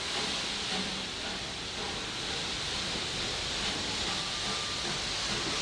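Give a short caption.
Steam locomotive letting off steam with a steady, continuous hiss.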